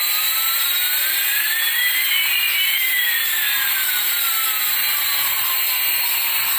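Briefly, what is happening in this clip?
Toy jet-engine sound.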